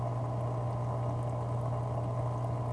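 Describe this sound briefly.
Aquarium equipment running: a steady low hum with a constant wash of moving, bubbling water.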